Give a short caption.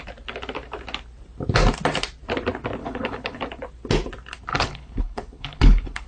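Plastic LEGO-style bricks being handled and pressed together on a baseplate: irregular sharp clicks and snaps, with a few louder clusters of rattling clicks.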